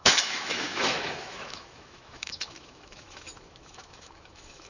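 A single shotgun shot: a sharp crack about a quarter second in, followed by a rolling echo that fades over about a second and a half. A few faint clicks follow.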